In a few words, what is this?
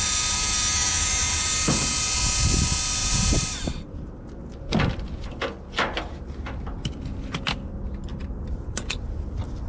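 flaring tool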